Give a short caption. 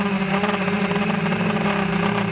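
Quadcopter drone's electric motors and propellers whirring, heard from the camera on board, the pitch rising and dipping as the drone holds and shifts position.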